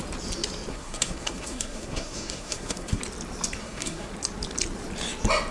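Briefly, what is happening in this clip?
Two people eating soaked panta bhat rice by hand: close chewing and wet mouth noises, with irregular clicks, crackles and occasional crunches as fingers work the wet rice on steel plates.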